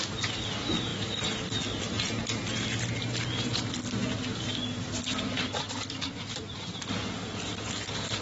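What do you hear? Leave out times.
Clear slime being stretched and pressed by hands: faint, scattered sticky crackles and small pops, over a steady low hum.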